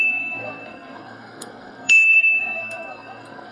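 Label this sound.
ding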